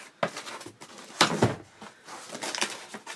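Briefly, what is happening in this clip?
A taped cardboard box being opened by hand: sharp snips and rips of packing tape and cardboard, with rustling and scraping between them.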